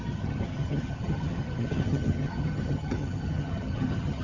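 Passenger train coaches rolling slowly through a station yard on a curve, wheels rumbling over the track with a faint steady wheel squeal, heard from an open coach doorway.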